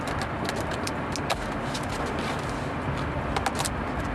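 Wire cutters snipping the packing straps on a cardboard appliance box: several short, sharp clicks, the loudest about one and a half seconds in, over a steady low rumble.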